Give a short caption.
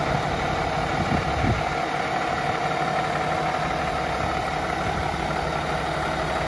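Motorhome's Cummins ISX inline-six turbodiesel idling, a steady, even running hum.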